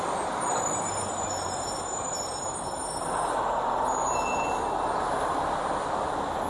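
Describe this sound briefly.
School buses driving through an intersection on a wet street: steady engine and tyre noise that swells as they pass close, with a few brief high squeaks.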